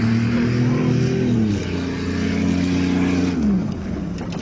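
1994 Buick's 3.8-litre V6 running hard at full throttle across a dirt field, its pitch holding and stepping, then dropping as the car passes close. Tyre and dirt noise with a few sharp ticks of thrown stones follow near the end.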